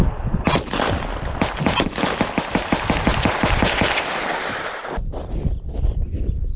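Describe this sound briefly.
Pistol being fired.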